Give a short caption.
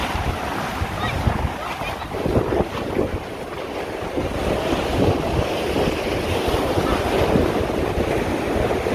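Ocean surf breaking and washing over the shallows, with wind buffeting the microphone.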